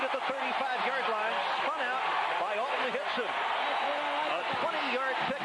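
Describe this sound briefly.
Stadium crowd cheering during a football play, heard through a TV broadcast.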